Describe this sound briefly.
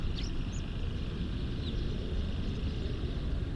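Eurasian tree sparrows giving a few scattered, short, faint chirps over a steady low background rumble.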